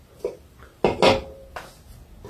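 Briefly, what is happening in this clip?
A few light clicks and knocks from a small jar of craft wax being handled and set on a wooden tabletop.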